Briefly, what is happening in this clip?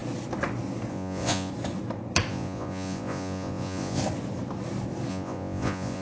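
Metal rolling pin rolling out pizza dough on a plastic-covered table.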